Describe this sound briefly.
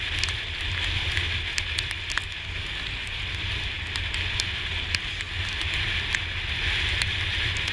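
Riding noise from a Yamaha T-Max 530 scooter at speed in heavy rain: a low wind rumble on the camera, the hiss of tyres throwing spray off the wet road, and raindrops ticking against the camera.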